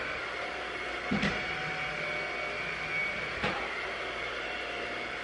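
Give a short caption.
Cordless stick vacuum running with a steady motor whine.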